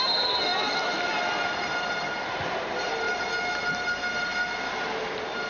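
Steady crowd noise filling a volleyball arena, with faint voices in it and a high, thin steady tone in the first second.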